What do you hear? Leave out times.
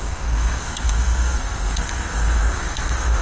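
Trail camera self-noise.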